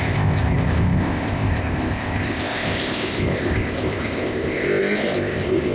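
Cat crunching dry kibble in a run of small, fairly regular ticks, over steady background noise with a low hum.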